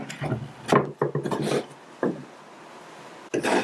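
Timber bracing strips and a plywood panel handled on a plywood workbench: a run of wooden knocks and rubbing scrapes over the first two seconds, then another short cluster of knocks near the end.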